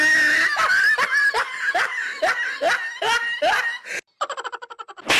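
Laughter: a run of ha-ha pulses, each falling in pitch, about two to three a second. Near the end comes a quick stuttering sound, then a brief loud rush of noise.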